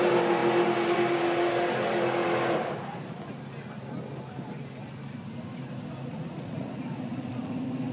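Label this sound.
car engine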